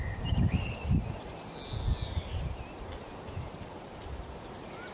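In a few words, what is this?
birdsong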